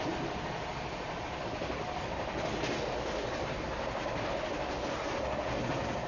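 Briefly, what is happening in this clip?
Brahmaputra Mail express train running, heard from on board: a steady rumble and rush of air with a few sharp clacks of the wheels over rail joints.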